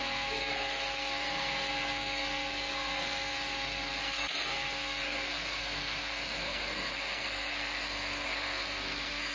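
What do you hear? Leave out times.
Steady hiss and hum of machinery on a concrete railway-sleeper casting line.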